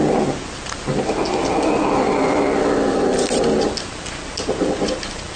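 A cat yowling while mating, in long drawn-out calls: one trails off just after the start, then another is held for about three seconds. A couple of sharp clicks are heard during the call.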